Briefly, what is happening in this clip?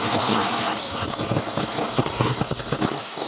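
A butterfly firecracker fixed to a fidget spinner burning: a loud, steady hiss of spraying sparks.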